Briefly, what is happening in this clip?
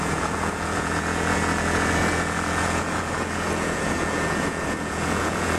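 Motorcycle engine running steadily while riding, over a steady rushing noise of wind.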